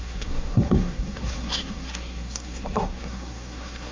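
Handling noise on a lecture table: a soft thump about a second in and another near three seconds, with small scattered clicks, as equipment is moved about, over a faint steady hum.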